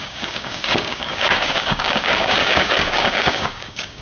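Sweatshirt fabric rustling and brushing as a pressing pad is slid in between its layers, with a few soft knocks.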